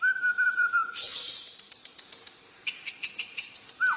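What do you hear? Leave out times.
Thick-knee (karawan) calling with loud whistles.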